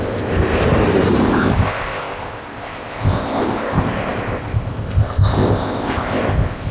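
Small waves washing onto the shore, with wind gusting on the microphone in low rumbles.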